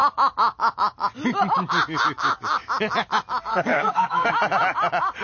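An old woman's cackling laugh in rapid, even bursts. Partway through, several men join in laughing along.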